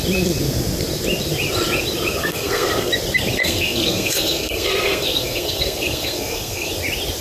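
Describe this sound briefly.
Birds calling in rapid runs of short high notes over a steady low background noise.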